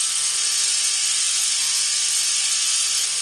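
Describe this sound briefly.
K'nex motor and plastic gears whirring steadily as the chair swing ride spins.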